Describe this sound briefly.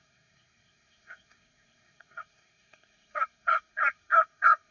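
Turkey yelping.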